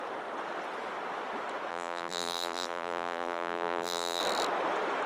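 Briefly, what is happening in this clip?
Fast river current rushing steadily. Over it come three short, high-pitched buzzes from a fly reel's click drag as a hooked Atlantic salmon pulls line.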